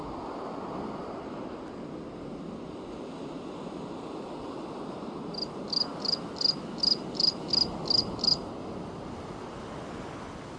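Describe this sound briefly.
Surf breaking and washing up a beach, with wind on the microphone.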